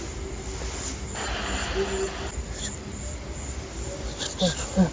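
Outdoor night ambience with a steady high insect drone, and a run of short, falling, hoot-like calls near the end.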